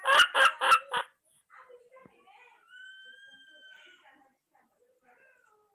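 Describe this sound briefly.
Newborn baby monkey crying for its mother.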